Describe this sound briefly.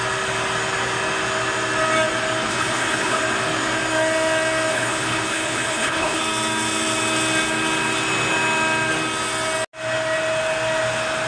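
Onefinity CNC machine carving wood with a 60-degree V-bit in a Makita trim router: the router's steady motor whine over the hiss of the dust-extraction suction drawing through the dust boot.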